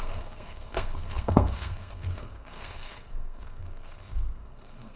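Clear plastic wrapping being torn and crumpled by hand off a trading-card box, crackling. It is busiest for about three seconds, then dies down to softer rustling.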